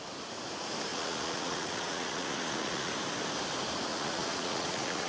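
Fast, rain-swollen mountain stream rushing over rocks: a steady, even wash of water noise.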